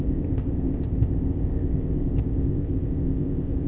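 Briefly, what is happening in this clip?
Steady low rumble of engines and rushing air inside an airliner cabin during its descent to land, with a few faint ticks.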